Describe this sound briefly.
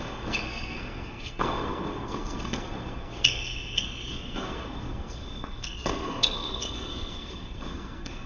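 Tennis shoes squeaking several times on a hard court.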